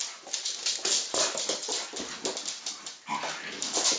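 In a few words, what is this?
dogs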